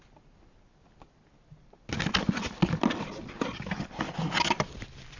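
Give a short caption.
A small cardboard parts box being opened by hand and a plastic air filter slid out of it: a few light clicks.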